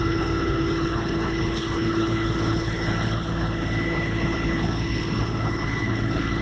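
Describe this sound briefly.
Motor cruiser's engine running steadily under way, a constant drone with a high whine, heard inside the canvas canopy over a hiss of rain and spray on the windows.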